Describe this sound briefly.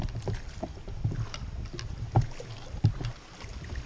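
Water lapping and splashing against an oar-rowed inflatable raft, with irregular small splashes and knocks, over a low rumble of wind on the microphone.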